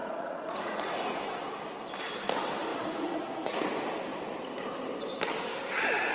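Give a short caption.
Badminton rackets striking a shuttlecock in a rally: a series of sharp, echoing hits.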